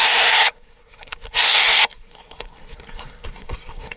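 Cordless power ratchet running in two short bursts, about half a second each, at the start and about two seconds in, spinning out the water pump's 8 mm bolts. After that come light metal clicks and rattles as the loosened bolts and the pump are handled.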